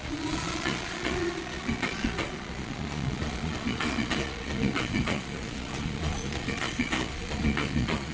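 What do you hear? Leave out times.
Red Meitetsu electric train running past on the tracks, its wheels clicking over rail joints.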